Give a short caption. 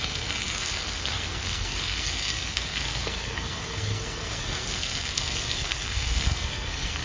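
Whole shrimp frying in oil in a clay pan over a wood fire: a steady sizzle.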